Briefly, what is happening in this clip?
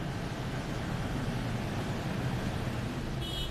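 Large SUV driving slowly past at low speed.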